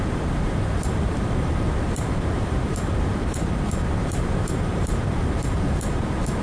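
Computer mouse button clicked eleven times at an uneven pace, the clicks coming closer together after the first three seconds, over a steady low hum.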